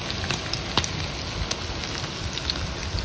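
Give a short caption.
Marinated chicken tikka pieces sizzling as they shallow-fry in a few tablespoons of oil in a frying pan: a steady hiss with scattered crackles and pops, growing slightly louder as the underside browns.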